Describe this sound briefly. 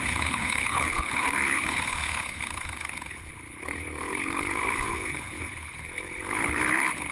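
Motocross bike engine under race throttle from an onboard camera, revving up and falling away over and over as the rider shifts gears. The throttle is shut briefly a few times. Wind and rushing noise on the microphone run underneath.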